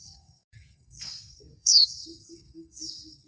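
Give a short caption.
Female pleci (white-eye, Zosterops) calling.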